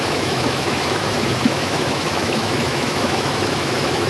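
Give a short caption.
River water running over rocks, a steady, even rush of flowing water.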